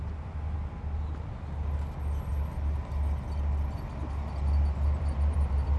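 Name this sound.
diesel engine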